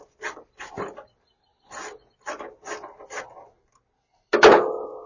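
3/8-inch socket ratchet with an extension clicking in short, quick strokes as it backs out a belt-cover bolt on a mower deck, in two runs with a short pause between. Near the end comes one sharp metallic clank that rings briefly.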